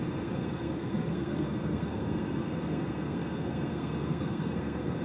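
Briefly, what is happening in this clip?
Cessna 172 Skyhawk's piston engine and propeller heard from inside the cabin as a steady low drone while the plane taxis on the ground.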